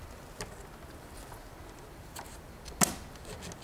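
A few small sharp clicks and taps of metal being handled as a pop rivet is pushed into the bottom hole of an aluminium bracket, the sharpest about two and a half seconds in.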